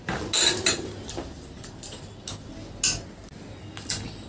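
Spoons clinking and scraping against stainless steel plates as food is scooped up: a few sharp, separate clicks, the loudest about half a second in.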